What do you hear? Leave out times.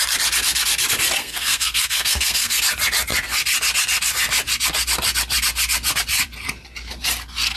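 A nail file rubbed rapidly back and forth over a glossy white card strip, buffing off the shine so the surface will take glue. The scratching goes on in runs with brief pauses.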